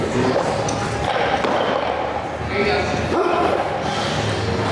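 Indistinct background voices in a gym, with a louder call near the end.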